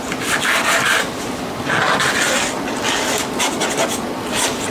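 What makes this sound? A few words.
paint spreading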